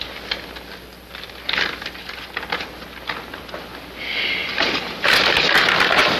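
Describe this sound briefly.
Paper rustling and crinkling as a folded picture is held up and handed over.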